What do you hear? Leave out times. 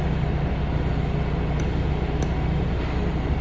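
HydraFacial machine's vacuum pump running with a steady low hum while its lymphatic handpiece draws suction on the skin.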